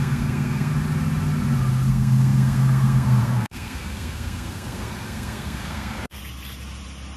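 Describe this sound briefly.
Steady low rumble and hum of a car running, heard from inside the car.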